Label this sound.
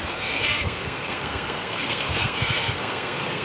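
insect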